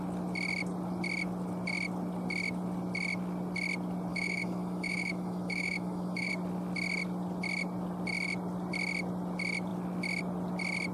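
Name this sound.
tree cricket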